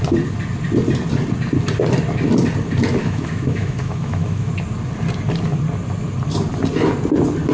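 Irregular soft plops and wet taps as pieces of durian flesh are dropped by hand into a pot of simmering coconut-milk curry, with the low steady sound of the pot cooking underneath and a run of taps near the end.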